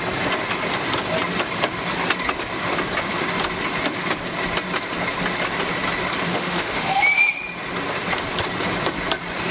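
Narrow-gauge steam locomotive running, with the steady clatter and clicking of its wheels over the rail joints. It gives one short whistle blast about six and a half seconds in.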